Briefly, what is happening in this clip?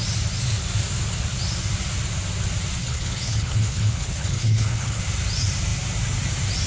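Forest ambience: a steady low rumble.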